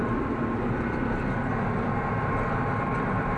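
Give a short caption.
Massey Ferguson 6150 tractor engine running steadily while pulling a working Welger AP53 conventional baler, heard from inside the cab with a few steady whining tones.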